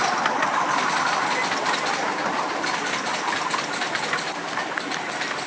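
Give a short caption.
Miniature 7¼-inch gauge steam locomotive running with a steady hiss of steam.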